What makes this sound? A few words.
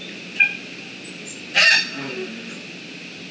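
bird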